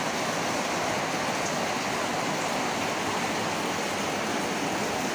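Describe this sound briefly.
Heavy rain falling steadily, with rainwater pouring down off the roof and splashing onto the ground.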